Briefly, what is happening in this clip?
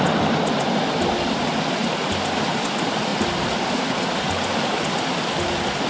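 Water of a woodland stream running steadily over rocks, a continuous rushing and splashing.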